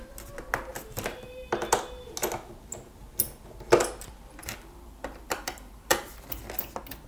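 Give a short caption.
Irregular clicks, taps and knocks of a ThinkPad X1 Carbon laptop being handled on a desk: plastic and aluminium casing pressed, shifted and turned over, with the lid opened.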